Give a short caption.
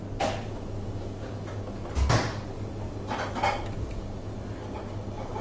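Scattered light knocks and clinks of utensils and dishes on a stainless-steel kitchen counter.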